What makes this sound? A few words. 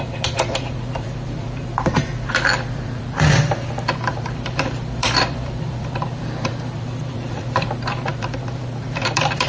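plastic wrap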